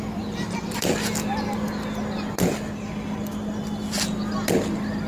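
LPG-filled party balloons bursting one after another as a torch flame reaches them: four sharp pops at uneven intervals, with a fainter one between the last ones, the last pop the loudest.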